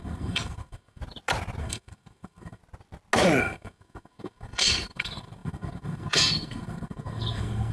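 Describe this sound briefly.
Chopping blows of a blade into a wooden pole, cutting a line of angled notches.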